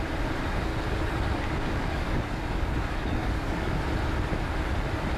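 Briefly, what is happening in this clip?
Cockpit noise of a Cessna Citation Bravo taxiing with its twin Pratt & Whitney PW530A turbofans near idle: a steady rumbling drone with a constant hum running through it.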